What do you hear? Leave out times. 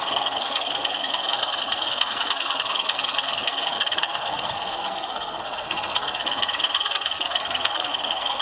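Steady whirring running noise of an OO-scale model train, heard from the camera truck riding on it.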